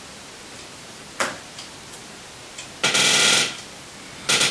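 Handling noise from a disassembled MacBook Pro's metal parts: a click about one and a half seconds in, a short scraping rattle a little after three seconds, and a sharp click with a brief rattle near the end.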